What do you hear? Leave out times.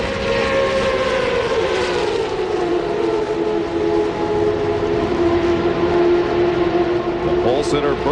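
A pack of IROC V8 stock cars at full throttle just after the green flag, their engines blending into one steady droning chord.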